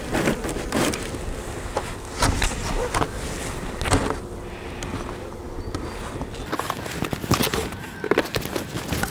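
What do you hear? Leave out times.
Honey bees buzzing around an open hive.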